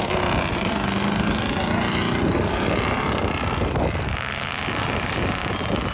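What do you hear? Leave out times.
Off-road truck engine running under load as the truck drives through mud and water, with a steady low drone.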